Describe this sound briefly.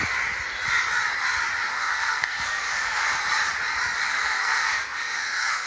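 A flock of crows cawing continuously, many calls overlapping.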